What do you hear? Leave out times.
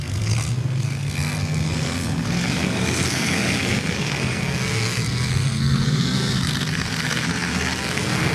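Engines of several demolition derby cars running loud and being revved, the pitch rising and falling several times.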